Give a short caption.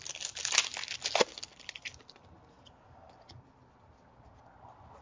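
Foil wrapper of a trading-card pack being torn open and crinkled. A few clicks come first.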